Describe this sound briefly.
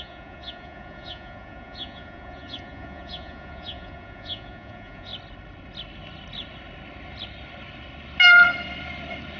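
Siemens Desiro diesel multiple unit approaching.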